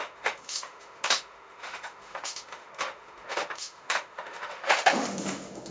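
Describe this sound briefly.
A cardboard box being cut and opened with a utility knife: a string of sharp clicks and scrapes.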